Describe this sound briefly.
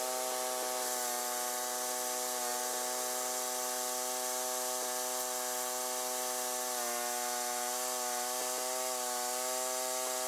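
Allis-Chalmers 410 garden tractor engine running steadily under load while driving a rear-mounted rototiller through soil. Its pitch sags slightly a few times as the load changes.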